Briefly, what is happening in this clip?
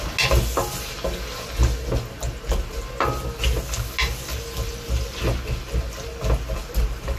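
A wooden spatula stirs diced onions frying in oil in an enamelled steel pan, scraping and tapping against the pan at irregular moments throughout.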